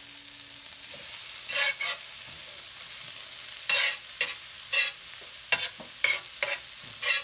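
Sliced bell peppers and onions sizzling steadily on a hot griddle. From about one and a half seconds in, about ten short scrapes and clacks of tongs against the griddle as the vegetables are pushed together into one pile.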